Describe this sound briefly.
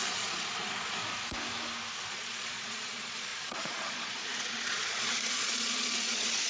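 Model trains running past close by: a hissing rush of wheels on track that swells loudest late on.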